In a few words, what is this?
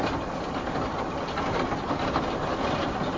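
background audio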